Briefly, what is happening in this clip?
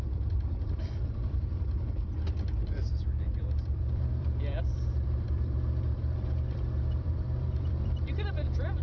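Steady low rumble from a roofless car driving on a rough dirt road: engine, wind and road noise heard inside the open cabin. Short bits of voices come through a few times.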